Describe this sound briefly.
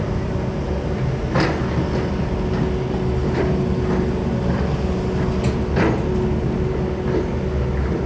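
Kobelco SK200 long-reach excavator running steadily as it digs in rocky ground, with a few sharp clanks.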